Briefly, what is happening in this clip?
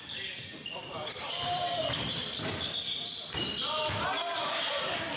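Live basketball play on a hardwood gym floor: the ball bouncing as it is dribbled, sneakers squeaking in short sliding chirps, and players' voices calling out, all in the echo of a large hall.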